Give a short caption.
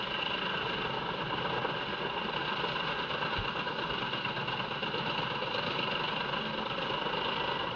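JENZ HEM 593-R truck-mounted wood chipper running steadily while chipping poplar logs and blowing the chips out of its discharge spout: a continuous loud mechanical drone with a steady high whine.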